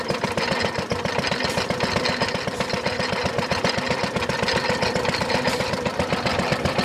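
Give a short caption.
Vintage Briggs & Stratton single-cylinder engine running steadily, belt-driving an antique multi-cylinder water pump, with a fast, even knocking rhythm.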